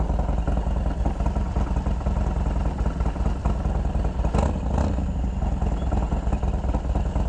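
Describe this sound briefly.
Harley-Davidson Dyna's S&S 124-cubic-inch V-twin engine under way at road speed.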